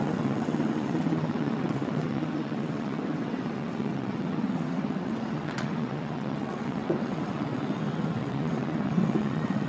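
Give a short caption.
Pneumatic nail gun driving nails into timber boards.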